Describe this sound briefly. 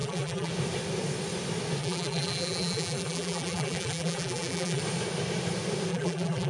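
Freight train of double-deck car-carrier wagons rolling past on curved track.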